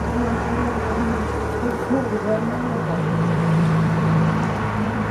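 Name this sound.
hum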